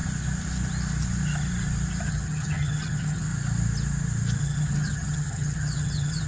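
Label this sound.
insects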